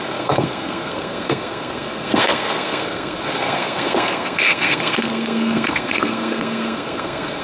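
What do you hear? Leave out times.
Scattered sharp ticks and clicks from a Tesla while a software update installs.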